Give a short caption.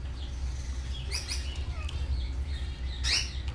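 Canaries singing: fast, high trills repeat throughout, and about six short, sharp, louder calls cut in, over a steady low hum.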